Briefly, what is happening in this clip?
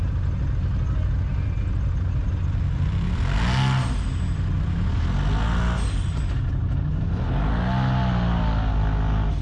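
Side-by-side UTV engine running steadily while crawling, revving up and back down several times.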